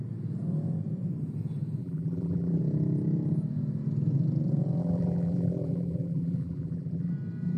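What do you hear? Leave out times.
Slow traffic heard from inside a car's cabin: a steady low engine rumble, with motorbike engines rising and falling in pitch as they creep past.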